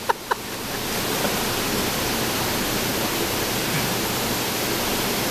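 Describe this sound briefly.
Steady rushing noise with a low hum, the running din of a hydroelectric powerhouse heard down in a turbine pit.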